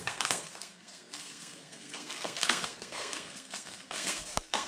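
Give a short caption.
Clear plastic shrink wrap being torn and peeled off a cardboard box, crinkling and crackling in irregular bursts.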